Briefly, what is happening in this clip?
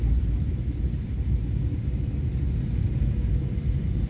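Steady rumble of a jet airliner heard from inside the cabin.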